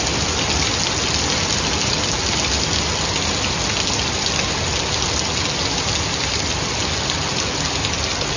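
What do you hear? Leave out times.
Heavy rain pouring steadily onto grass and puddled, muddy ground: a dense, even hiss of falling water with individual drop hits, holding level throughout.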